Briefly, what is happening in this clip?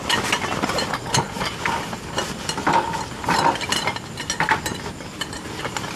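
Camp gear being handled: nylon bags rustling and a dense run of small metallic clicks and clinks as the metal poles and frame of a folding camp chair are unpacked and fitted together.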